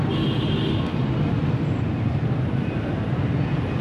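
Steady low rumble of background noise, with a faint high tone about half a second in.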